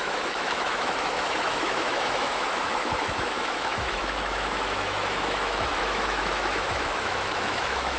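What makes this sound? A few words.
water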